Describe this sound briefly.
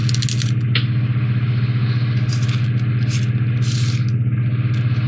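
Shrink-wrapped foam puzzle boards and a cardboard kit box being handled and unwrapped, giving scattered crackles, scrapes and clicks over a steady low hum.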